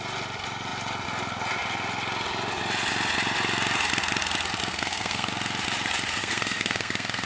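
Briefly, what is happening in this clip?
Riding lawn mower engine, on a mower built up as a custom drag racer, running steadily as the mower is driven along a driveway.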